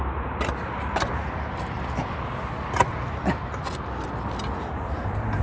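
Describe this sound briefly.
Long-handled spade digging into dry, stony soil: irregular scrapes and sharp strikes of the blade in the earth, over the steady hum of passing road traffic.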